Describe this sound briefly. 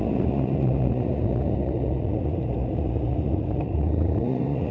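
Snowmobile engine running under way, over a steady rushing noise.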